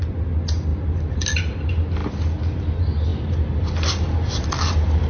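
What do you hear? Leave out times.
Plastic stationery items (markers, glue sticks) clicking and tapping as they are handled and slipped into a pencil case, in scattered light clicks over a steady low hum.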